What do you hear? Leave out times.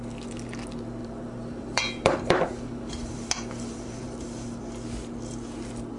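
Hands mixing and pressing crumbly biscuit dough in a stainless steel bowl, with scattered knocks and clinks against the bowl.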